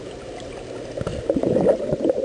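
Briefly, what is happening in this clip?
Polaris pool cleaner running underwater, heard through the water as a muffled low churning and gurgling.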